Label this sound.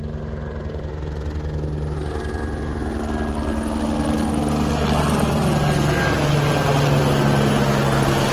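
helicopter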